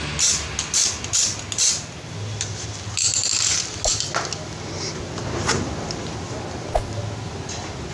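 Light clicks and knocks of hard objects being handled: first a run of regular clicks, about two a second, then a few scattered clicks and two sharper knocks, about four and seven seconds in.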